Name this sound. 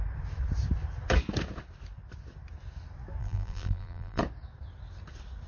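logs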